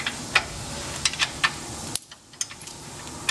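Irregular sharp metallic clinks and taps of bolts and a steel mounting bracket being handled and fitted by hand against a truck frame.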